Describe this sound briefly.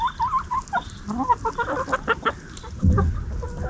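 A flock of chickens, hens and a rooster, clucking and calling on and off, many short bird calls overlapping.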